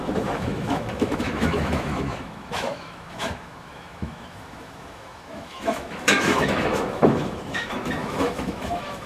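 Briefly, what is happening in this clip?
Brown bear handling a large rubber tractor tire on a wooden plank deck: the tire knocks, scrapes and thumps against the boards in two long bouts.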